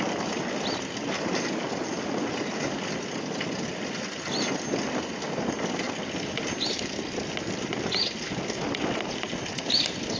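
Bicycle tyres rumbling over stone paving, with clicks and rattles as the bike rolls over the joints and wind on the microphone. Short high chirps sound every second or two from about half a second in.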